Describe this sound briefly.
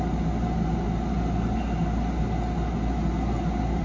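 Steady hum and rumble inside the cab of a JR 313 series electric train.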